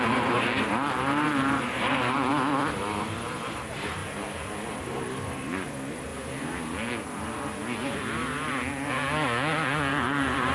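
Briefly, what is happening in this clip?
250 cc two-stroke motocross motorcycle engines racing, revving up and down in pitch.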